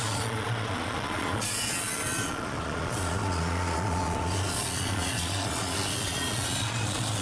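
Rotary drum dryer running on test: a steady mechanical noise from the turning steel drum, its drive and the centrifugal blower, with a low hum underneath.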